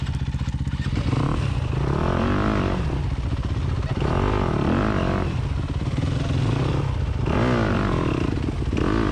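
Dirt bike engine running at low revs, the revs rising and falling in several surges as the throttle is worked.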